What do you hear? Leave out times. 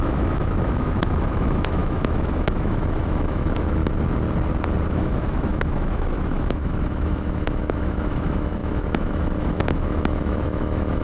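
Royal Enfield Continental GT 650's parallel-twin engine running through a Red Rooster performance exhaust at road speed, heard from the rider's seat. Late on, the engine note dips sharply, as at a gear change, and climbs again.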